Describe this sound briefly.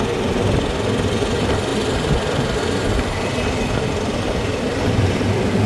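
A golf cart riding along a paved road: a steady rumble of tyres and body rattle, with wind noise.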